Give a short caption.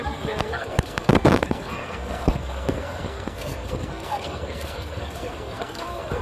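Firecrackers going off in quick strings of sharp bangs.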